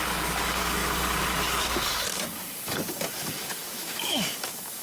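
A ute's engine idling steadily, then switched off about two seconds in. A single clunk follows, then a few light clicks and a short squeak from the vehicle's door or fittings.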